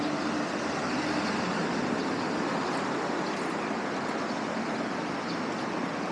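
Steady road traffic on a busy city street, an even hiss of passing cars without breaks.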